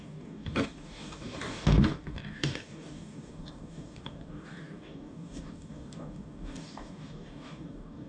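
A hot glue gun is set down on the tabletop with a sharp knock about two seconds in, with a couple of lighter clicks around it. Then faint rustling and small ticks as thick nautical rope is handled and wrapped around a wire wreath form.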